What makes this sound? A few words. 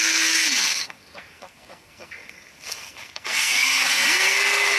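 toy excavator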